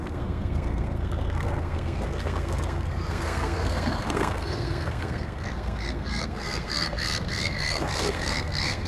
Riverbank, Basel, Switzerland - (484) Waves, birds, engines and bells
Recording from the stairs of a riverbank atmosphere with ships' engines, waves splashing and bells at the end.
ORTF recording made with Sony PCM D-100.